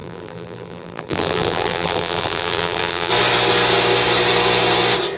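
Keurig single-cup coffee maker starting its brew cycle: about one and a half seconds in, its pump comes on with a loud, steady electric hum over a rushing noise, runs for about four seconds, then drops off shortly before the end.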